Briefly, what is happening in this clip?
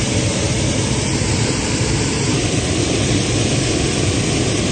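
Hot air balloon's propane burner firing.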